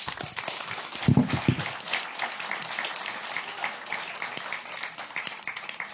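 Audience applauding lightly, a dense patter of claps, with a few low thumps about one and a half seconds in.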